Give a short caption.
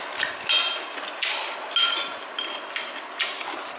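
Eating utensils clinking and tapping against bowls and dishes at a meal: scattered light clinks at irregular intervals, some with a short high ring.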